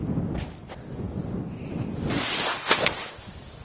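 A golf iron is swung off a tee mat: a brief swish, then one sharp click as the club strikes the ball about three seconds in. The strike is a scuffed shot, a "drop kick".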